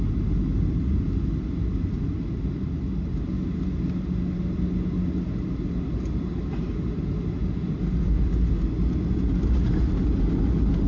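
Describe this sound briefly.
Cabin noise of a Southwest Airlines Boeing 737 on final approach: a steady low rumble of engines and airflow.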